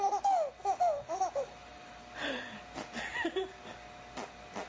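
Baby laughing in short bursts of giggles, a quick run of them through the first second and a half and a few more near the middle.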